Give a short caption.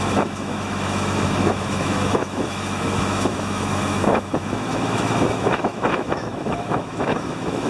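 Pump boat's engine running steadily, with wind on the microphone and water rushing along the hull.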